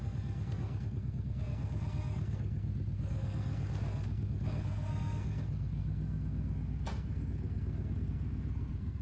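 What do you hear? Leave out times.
Kawasaki Vulcan 1700 Voyager's V-twin engine running steadily with an even pulsing beat.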